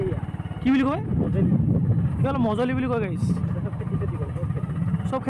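Small motorcycle engine running steadily under way, a low rumble with a fast even pulse. A voice calls out briefly twice over it.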